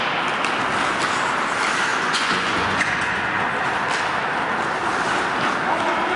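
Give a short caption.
Ice hockey play heard from the stands: several sharp clacks of sticks and puck and knocks against the boards.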